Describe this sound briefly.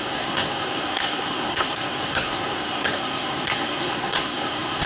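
Machete chopping into bamboo.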